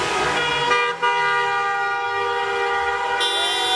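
Several car horns sounding together in long, overlapping held blasts: celebratory honking from a street full of cars.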